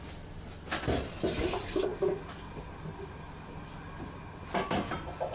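Kitchen tap water running briefly into a stainless-steel pot at the sink, with a sharp metal knock about half a second in and another short clatter of the pot near the end.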